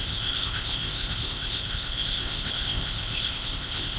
龍新路三水段, Longtan Dist., Taoyuan City - early morning
early morning, Next to the farm, Frogs, Insects, Binaural recordings, Sony PCM D100+ Soundman OKM II